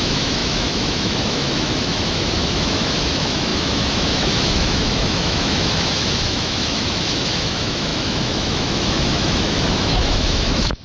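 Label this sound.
rapids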